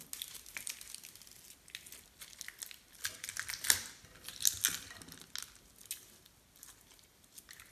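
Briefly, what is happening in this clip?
Hands pressing and folding glossy slime with plastic beads and floam mixed in: irregular sticky clicks and crackles, with a few louder bursts.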